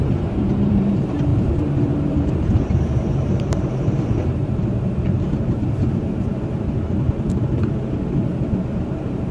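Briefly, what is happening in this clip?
Caterpillar 320C hydraulic excavator's diesel engine and hydraulics working under load as it swings and dumps a bucket of soil, heard from the operator's cab.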